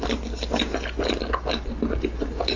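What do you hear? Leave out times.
Close-miked eating of chocolate-sponge cream cake: chewing and biting with crisp, cookie-like bits crunching, and a wooden spoon cutting into and scraping the cake.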